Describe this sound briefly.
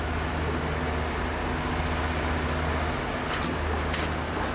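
Passenger train moving slowly, heard from on board.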